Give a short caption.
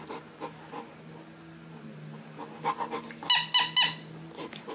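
A German Shepherd chewing a rubber squeaky toy ball.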